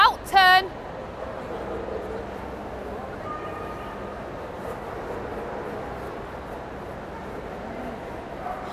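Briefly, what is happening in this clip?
A dog's short high-pitched yelps.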